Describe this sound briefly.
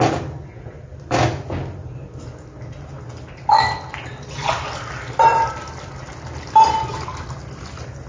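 A spatula stirring chunks of green banana through a thick tomato gravy in a nonstick frying pan: irregular scrapes and knocks against the pan, a few of them ringing briefly, over a low steady hum.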